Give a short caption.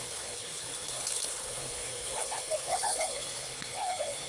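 Parrot AR.Drone 2.0 quadcopter hovering: a steady propeller hiss with an even motor whine.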